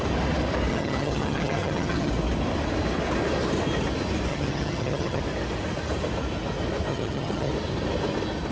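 Cars of a manifest freight train rolling past: a steady rumble and clatter of steel wheels on the rails. It slowly fades near the end as the last cars go by.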